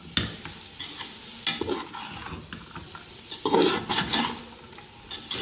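Metal spoon stirring and scraping chana dal and bitter gourd in a metal pot, in a few irregular strokes, the loudest about three and a half seconds in and near the end, over a faint sizzle of the frying masala.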